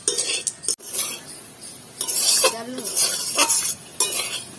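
Metal spatula scraping and clinking against a metal kadai as fried potato rounds are stirred and tossed, in irregular strokes, with a light sizzle.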